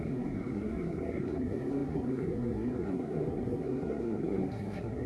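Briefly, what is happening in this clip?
A steady low background rumble with a faint steady hum above it, from distant machinery or engines.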